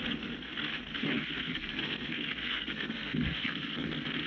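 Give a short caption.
Steady hiss of an old radio transcription recording.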